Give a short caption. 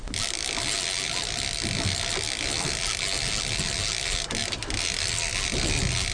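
Wind on the microphone and water slapping against a small fishing boat's hull at sea.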